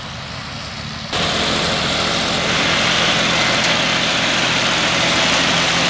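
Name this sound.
tractor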